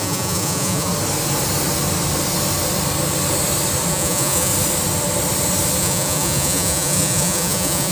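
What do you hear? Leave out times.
Steady air hiss of spray painting in a paint booth: a compressed-air spray gun and the booth's ventilation running together, with a steady mechanical hum underneath and no breaks.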